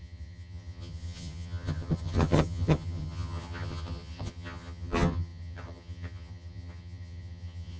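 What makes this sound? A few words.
car door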